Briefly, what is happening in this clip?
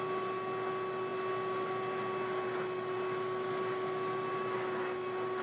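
Ridgid WD1450 14-gallon wet/dry shop vacuum running steadily, pulling air through a carpet nozzle on its hose. A steady whine sits over the rushing of the airflow.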